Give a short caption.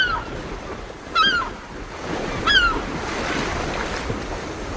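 Seagull cries over the wash of sea surf.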